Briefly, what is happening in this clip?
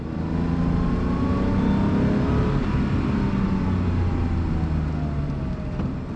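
Air-cooled, naturally aspirated 3.2-litre flat-six of a 1986 Porsche 911 Carrera 3.2 under way, its pitch rising and falling several times as it accelerates and eases off.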